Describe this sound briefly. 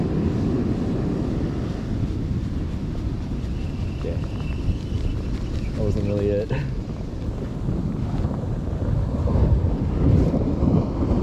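Wind buffeting the microphone, heavy and steady, over surf breaking and washing up on a sandy beach.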